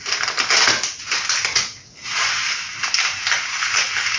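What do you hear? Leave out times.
Mustard seeds in hot oil in a steel pan, sizzling and crackling as they start to pop.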